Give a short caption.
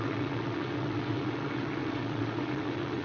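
Microwave oven running with a bowl of oats and water inside: a steady hum with fan noise.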